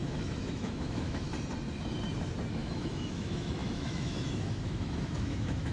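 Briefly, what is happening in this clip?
Double-stack intermodal freight train's well cars rolling past close by: a loud, steady rumble and clatter of steel wheels on the rails.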